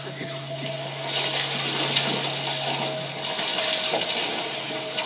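Rushing, splashing water from a film soundtrack, the sound of the fishing net being cast and churning in the sea, played over the room's loudspeakers. A steady low hum runs underneath.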